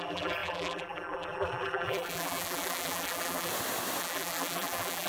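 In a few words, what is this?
creek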